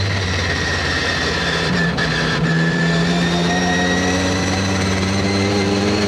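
Mazda RX-7's 20B three-rotor twin-turbo rotary engine running hard, heard from inside the cabin. The note holds fairly steady for about two and a half seconds, then climbs slowly as the revs build, with a high whine over it.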